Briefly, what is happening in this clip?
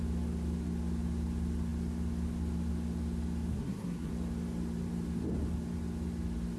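Engine idling steadily, a constant low hum.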